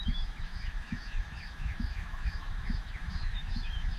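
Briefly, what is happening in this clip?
Grassland ambience.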